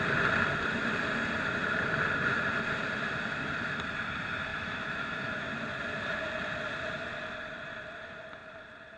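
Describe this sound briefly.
Motorcycle engine running at a steady cruising speed, with wind rushing over the helmet-mounted microphone.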